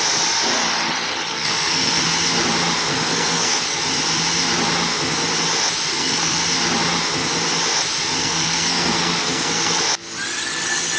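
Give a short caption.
Dyson cordless stick vacuum running steadily, a rushing airflow with a high whine and a low hum.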